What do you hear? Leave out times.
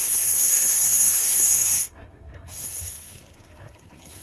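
Electric motor and drive shafts of an HO-scale Mehano-built GP18 locomotive chassis running on clip-lead power, a steady whir with a high hiss, freshly working after tarnish was cleaned from its brush plates and brush springs.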